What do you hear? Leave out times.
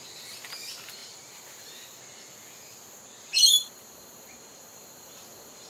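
Insects making a steady high-pitched drone.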